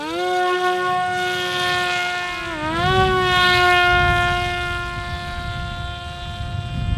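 Parrot Disco flying wing's electric motor and pusher propeller spinning up to full power as it is hand-launched: a high whine that rises in pitch over about half a second, then holds steady as the plane climbs away, dipping briefly in pitch about two and a half seconds in. Wind rumbles on the microphone underneath.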